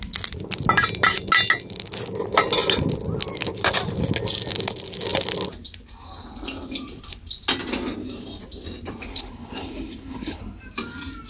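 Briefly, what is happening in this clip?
A metal slotted spoon scraping and clinking against a metal plate and wok as solid ghee is knocked into the hot pan, with a sizzle.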